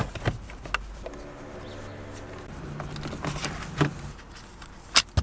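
Plastic clicks and rattles from handling a car's steering-column combination switch (indicator and light stalk) and pushing its wiring plug into place, with two sharp, loud clicks about five seconds in.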